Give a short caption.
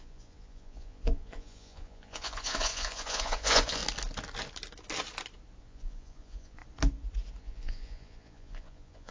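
A stack of baseball trading cards being flipped through by hand: scattered sharp clicks and taps as cards are slid off the pile.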